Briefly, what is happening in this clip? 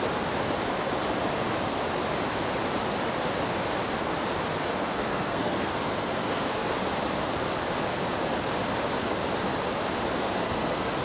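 Mountain stream rushing over boulders in small cascades: a steady, even roar of white water with no change.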